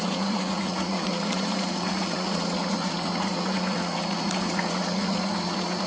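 Philips Pasta Maker's motor running with a steady hum as its paddle mixes the flour, while water is poured into it through the slotted lid.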